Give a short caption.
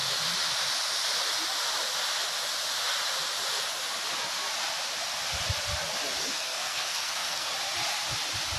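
Steady, even rush of a tall waterfall plunging into a gorge.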